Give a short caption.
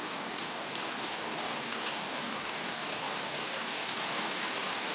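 Steady rain falling, an even hiss.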